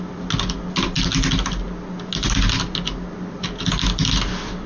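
Computer keyboard typing in three short bursts of rapid keystrokes, with brief pauses between them.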